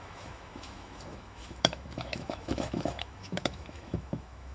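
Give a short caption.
A spoon stirring homemade slime in a glass bowl: soft sticky squelches and scattered clicks of the spoon against the glass.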